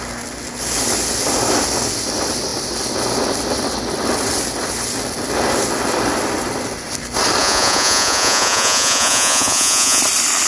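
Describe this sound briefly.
Four-tube Horse Brand Four-Seasons firework fountain burning, hissing steadily as it sprays sparks.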